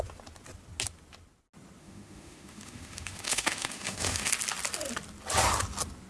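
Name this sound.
slime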